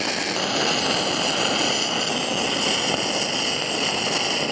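Stick-welding arc of a 6010 rod laying a root pass at about 95 amps: a steady crackling hiss as the digging arc burns in, with a high steady tone joining about half a second in.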